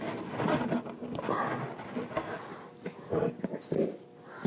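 Handling noise from the packaging of a collapsible water bottle being turned over and worked at: scattered rustling and light clicks, with one sharp click about four seconds in.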